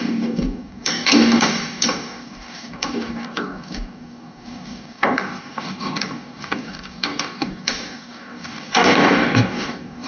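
Hand tools and metal ignition parts clicking, tapping and clinking as the ignition coil is unbolted from the distributor of an 8N Ford tractor, with a louder clatter lasting about a second near the end.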